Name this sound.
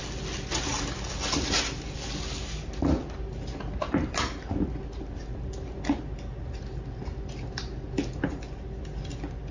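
plastic bag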